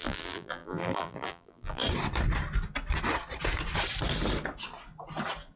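Paper inserts and card record sleeves rustling and crinkling as they are handled and shuffled through, with a few soft knocks.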